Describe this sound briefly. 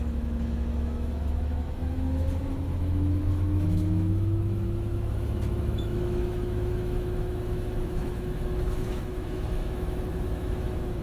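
2007 Orion VII diesel-electric hybrid bus standing at a stop, with a deep rumble throughout.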